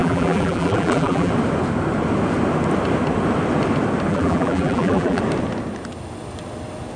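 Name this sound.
car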